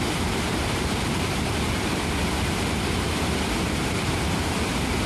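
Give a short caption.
Steady rush of a waterfall's falling water, an even noise with no breaks or changes.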